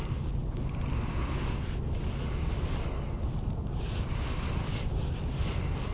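Short scraping, zipper-like swishes of a winter jacket sleeve rubbing as the arm moves, roughly once a second, over a steady low wind rumble on the microphone.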